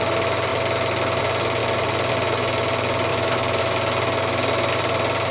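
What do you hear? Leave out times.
Film projector running: a steady, fast mechanical clatter with a constant hum and a steady tone underneath.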